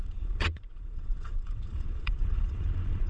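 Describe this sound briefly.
Mountain bike ridden fast down a dirt trail, heard from an action camera on the rider: a heavy rumble of wind on the microphone and tyres on dirt, broken by sharp clacks and rattles of the bike over bumps.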